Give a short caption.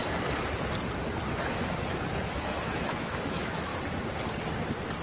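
Sea wind buffeting the microphone: a steady rushing noise with a heavy low rumble, with the sea's wash beneath it.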